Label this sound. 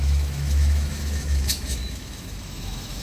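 rumble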